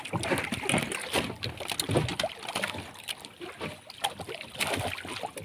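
Sounds of a small wooden outrigger boat at sea: irregular light knocks and clicks over faint wind and water noise, with one sharper knock about half a second in.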